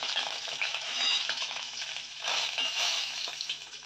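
Hot oil sizzling in a stainless steel kadai around whole fried duck eggs, while a steel spoon scrapes and clicks against the pan, lifting the eggs out.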